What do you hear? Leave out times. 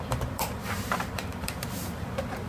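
Scattered light plastic clicks.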